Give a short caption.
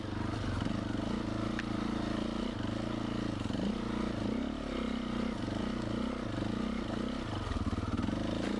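Enduro motorcycle engine running off-road, its pitch rising and falling constantly with the throttle.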